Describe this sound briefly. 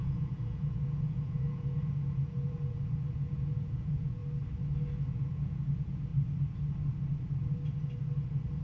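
Stadler GTW diesel-electric multiple unit running along the line: a steady low rumble of engine and wheels on the rails, with a faint steady whine above it.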